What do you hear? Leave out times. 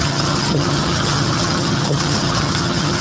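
Rain beating on a moving car on a wet road, over a steady low engine and tyre hum.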